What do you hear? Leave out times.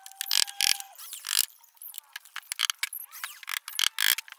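Irregular sharp knocks and clicks of carpentry work on a plywood cabinet, including hammer strikes on the wood.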